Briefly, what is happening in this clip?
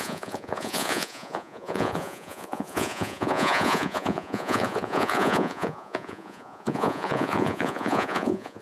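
Crinkling and tearing of plastic shrink wrap and handling of cardboard card boxes as two trading-card hobby boxes are unwrapped and their packs pulled out, in irregular bursts of rustling with a few knocks.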